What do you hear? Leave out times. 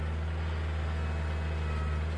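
Kioti compact tractor's diesel engine running steadily, first at idle.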